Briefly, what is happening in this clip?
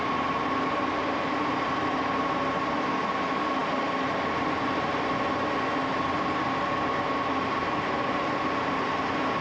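Old Axelson gear-head engine lathe running steadily, its geared headstock giving a constant pitched hum over the machine noise.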